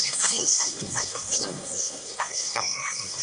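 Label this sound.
bird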